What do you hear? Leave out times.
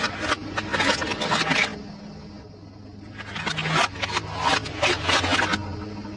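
Plastic objects crackling and crunching under a car tyre, in three bursts.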